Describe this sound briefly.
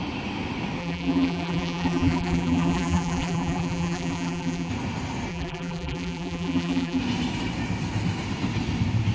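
LHB passenger coaches of an express train running through at speed, the wheels clattering over the rail joints with a steady rumble.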